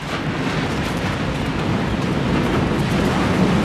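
Surf on a beach: a steady rumbling wash of waves that slowly builds.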